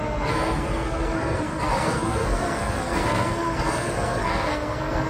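Several Mack R-model semi trucks' diesel engines revving hard together, pouring black smoke: a dense, steady roar with pitched engine tones, surging up again roughly every second.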